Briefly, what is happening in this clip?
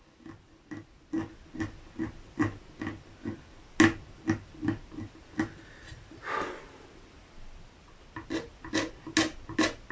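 Short scraping strokes of a small hand-held blade across the finish of a guitar headstock, levelling the touched-up finish.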